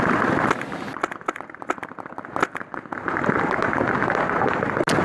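Paintball markers firing on the field: a crackle of sharp pops that thins to a few scattered shots about a second in, then picks up again near the end.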